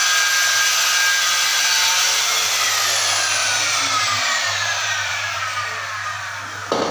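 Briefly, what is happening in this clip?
Handheld electric tile cutter motor running with a steady high whine.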